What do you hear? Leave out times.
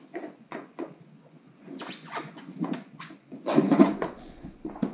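Irregular clunks, knocks and scrapes as a KTM 1190 Adventure's rear wheel is lifted and jiggled into the swingarm, its new wave brake disc being worked in between the caliper pads.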